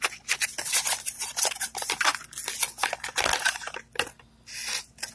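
Cardboard and cable packaging being handled: crinkling and rustling, with many short sharp clicks and taps as cables are pulled out of a small box, dying away near the end.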